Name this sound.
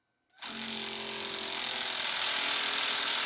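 impact wrench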